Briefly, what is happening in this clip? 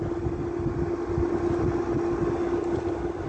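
Modern window air conditioner running with its compressor on: a strong fan moving air as an even rushing noise, over a steady hum.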